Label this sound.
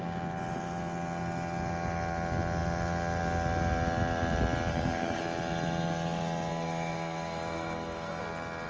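outboard motor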